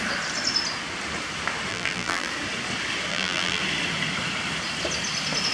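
Steady rain falling, an even hiss, with a faint bird chirp about half a second in.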